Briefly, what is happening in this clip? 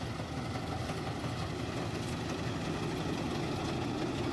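Tractor-mounted maize harvester working a corn field: a John Deere tractor engine drives a Standard TSC-513 harvester's threshing machinery with a steady running hum.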